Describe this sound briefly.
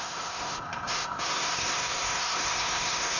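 Copic airbrush system spraying ink from an R27 Copic sketch marker.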